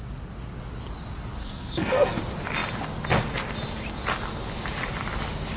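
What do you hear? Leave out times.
Insects chirping in a steady high trill.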